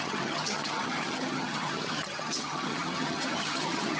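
Steady outdoor background noise, with a single sharp click a little over two seconds in and a few short high chirps around it.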